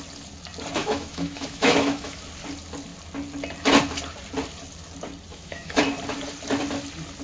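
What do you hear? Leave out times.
Wooden spatula stirring raw mango slices through hot spiced oil in a hammered metal pot: irregular scraping strokes against the pot, a few loud ones, over a sizzle of frying. The mango pieces are being tossed to coat them in the tempering.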